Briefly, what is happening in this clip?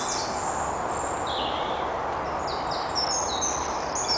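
Woodland birdsong: several songbirds singing at once, with quick, high, rapidly repeated trills and chirps throughout, over a steady background hiss.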